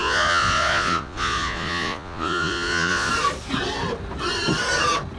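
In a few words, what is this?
pig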